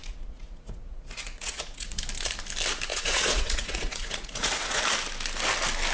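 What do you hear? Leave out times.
Foil wrappers of Panini Prizm football card packs being torn open and crinkled by hand.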